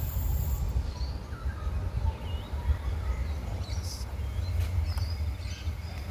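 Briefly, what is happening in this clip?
Birds chirping in short, scattered calls over a steady low rumble from an Adelaide Metro 3000-class diesel railcar approaching the platform.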